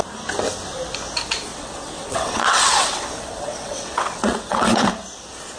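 Workshop handling sounds: a few sharp knocks and clatters of wooden pieces and tools being set down and picked up on a wooden workbench, the loudest about halfway through and again near the end.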